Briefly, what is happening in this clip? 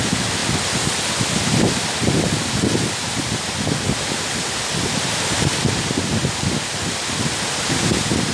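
Waterfall crashing down a rock face onto boulders: a loud, steady rush of falling water, with uneven low rumbles beneath it.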